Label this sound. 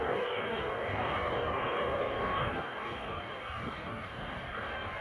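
jet engine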